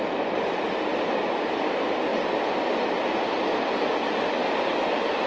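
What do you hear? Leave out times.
Freight train of covered and open wagons rolling past.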